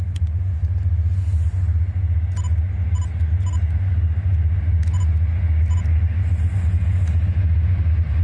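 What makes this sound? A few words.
freight train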